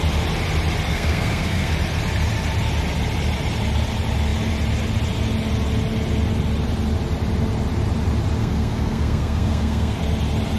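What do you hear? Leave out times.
Scania R500 truck's six-cylinder diesel engine idling steadily.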